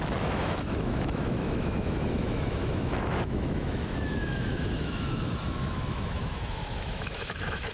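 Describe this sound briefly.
Electric go-kart with two Castle 2028 800kv brushless motors running hard.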